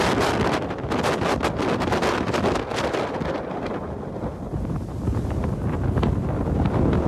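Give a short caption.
Wind buffeting the microphone on a moving boat, over the rush of water along the hull and wake. The gusts swell and fade.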